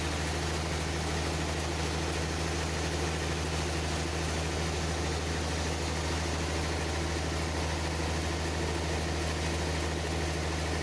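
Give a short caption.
Sawmill machinery running steadily with a constant low drone, as a large trembesi log is fed through the saw.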